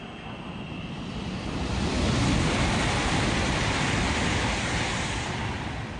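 CR400AF Fuxing high-speed train passing through the station at speed: a rushing roar of air and wheels on rail that swells over about two seconds, holds, then fades near the end.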